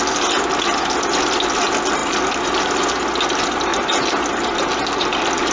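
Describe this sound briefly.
Bologna slices frying in hot olive oil in a stainless steel pan: a steady sizzle dotted with small crackling pops.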